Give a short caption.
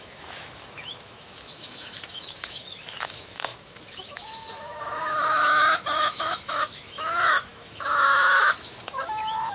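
Domestic chickens clucking in repeated short runs.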